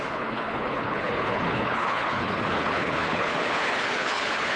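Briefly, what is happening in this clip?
Metro-North electric commuter train running on the rails.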